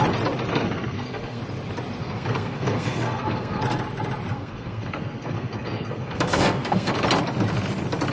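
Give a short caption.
Manx Electric Railway Car No. 1, a Victorian electric tramcar, rolling slowly over depot points and curves, its wheels and running gear rattling and clicking steadily.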